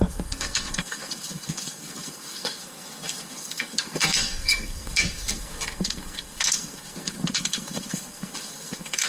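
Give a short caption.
Hand-tool work on a truck's rear differential cover.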